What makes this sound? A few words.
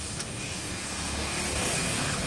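vehicle engine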